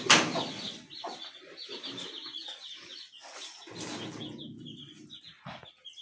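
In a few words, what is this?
chicks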